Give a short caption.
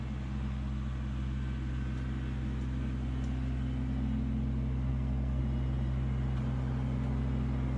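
Kubota LX2610 compact tractor's three-cylinder diesel engine running at a steady speed as the tractor drives up with its root rake grapple lowered.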